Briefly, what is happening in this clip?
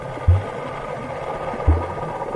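Underwater sound picked up through an action camera's waterproof housing.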